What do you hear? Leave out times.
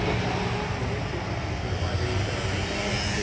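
Engines of two cars racing down a drag strip, heard from far behind as they run away from the starting line, a steady mixed rumble.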